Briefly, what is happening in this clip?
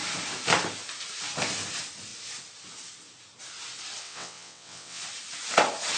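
Clothing rustling and swishing as a shirt comes off and scrubs go on. A few sharp knocks are mixed in.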